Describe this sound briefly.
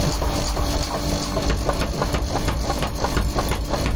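Power hammer striking a red-hot iron bar in rapid, steady, unbroken blows as the hot rod is forged down.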